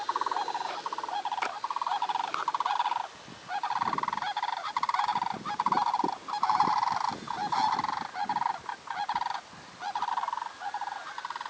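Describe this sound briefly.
Electric motor and propeller of a HobbyZone Champ micro RC plane whining in flight, its level rising and falling in quick regular pulses.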